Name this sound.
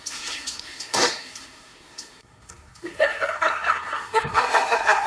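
laughter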